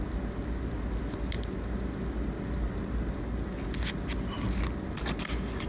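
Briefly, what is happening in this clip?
Plastic wrapper of a block of polymer clay crinkling and tearing as it is handled and opened by hand.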